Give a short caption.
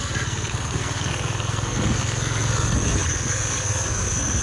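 Small motorbike engine running steadily at low road speed, a continuous low rumble heard from the rider's seat.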